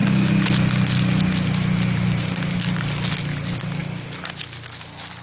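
A low, steady motor hum that fades away over several seconds. Over it comes a scatter of short crackling clicks: footsteps and dogs' paws on a gravelly path.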